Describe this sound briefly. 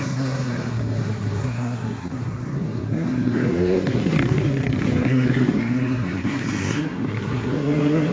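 Motocross sidecar outfit's engine revving hard on the dirt track.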